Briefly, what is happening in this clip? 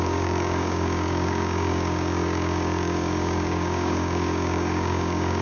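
Outboard motor running steadily with the boat under way, loud and close.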